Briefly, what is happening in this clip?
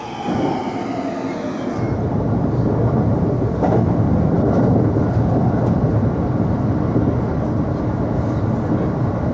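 JR West 521 series electric train pulling in and braking: its inverter-driven traction motors whine in several tones that fall steadily in pitch as it slows.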